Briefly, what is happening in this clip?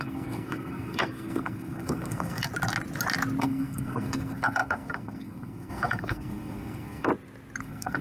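Irregular light clicks, taps and rattles of small plastic and metal parts being handled as new ignition coil packs are fitted into the engine's spark-plug bores.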